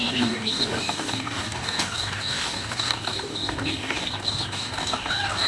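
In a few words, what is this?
duckling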